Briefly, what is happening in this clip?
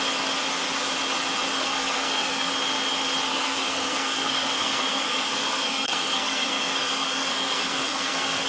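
Electric stand mixer running at high speed, its whisk beating egg whites into a stiff meringue foam.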